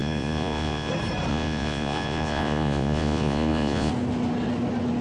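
Heritage tram in motion, heard from inside the car: a steady rumble of wheels on the track, with a high-pitched wheel squeal for the first two or three seconds. From about three and a half seconds in, a steady low hum joins the rumble.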